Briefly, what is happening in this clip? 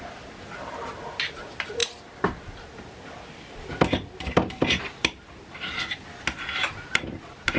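A spoon scraping and clinking against a mixing bowl as the last of the pumpkin muffin batter is scooped out, with several sharp knocks.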